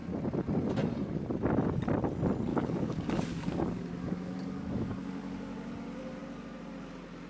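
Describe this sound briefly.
Diesel engine of a JCB backhoe loader running.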